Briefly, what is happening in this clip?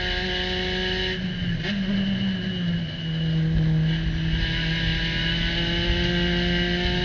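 Spec Racer Ford Gen3 race car's four-cylinder engine heard from the cockpit at racing speed, its pitch climbing under full throttle.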